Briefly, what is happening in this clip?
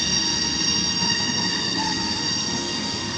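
A chorus of cicadas buzzing steadily, several high-pitched tones held without a break, over a low, even rumble.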